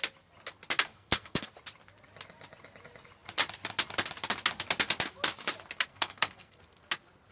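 Airsoft guns firing in several rapid bursts of sharp snapping shots with short gaps between them, then a single shot near the end.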